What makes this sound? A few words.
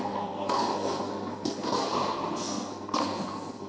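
tennis ball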